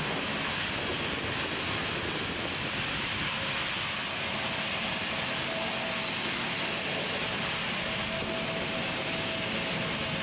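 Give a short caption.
Steady noise of jet airliner engines as airliners taxi and roll along the runway.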